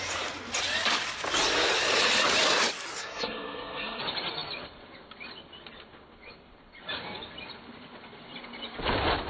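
Traxxas X-Maxx 8S electric RC monster truck at full throttle: a loud rush of its brushless motor and tyres for about three seconds as it races past and launches off a jump, with a sharp crack about half a second in. This is followed by a quieter stretch while it is airborne and a short rough burst near the end as it lands on dirt.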